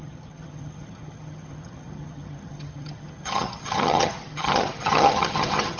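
Handheld power driver running in the bolts that hold a hydraulic shear's blade, in a quick series of short bursts starting about three seconds in, over a steady low hum.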